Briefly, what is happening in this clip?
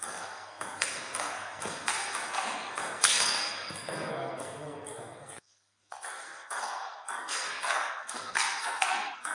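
Table tennis rallies: the celluloid-type ball clicks off paddles and bounces on the table in quick runs, with short breaks between points.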